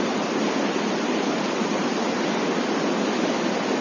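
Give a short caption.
Fast, shallow river rushing over rocks in rapids: a steady, unbroken rush of water.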